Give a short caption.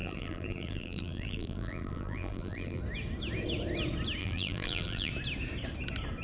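Songbird singing.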